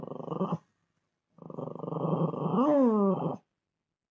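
Small dog growling with a pacifier held in its mouth: two long growls with a gap between, the second rising and then falling in pitch near its end.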